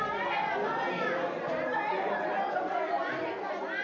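Many voices talking over one another in a classroom: loud, steady student chatter with overlapping speech and no single voice standing out.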